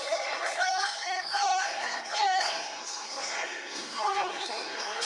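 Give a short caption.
A basketball dribbled on a hardwood gym floor, with many short, high squeaks from players' sneakers as they run, cut and stop. The sound echoes in the large gym.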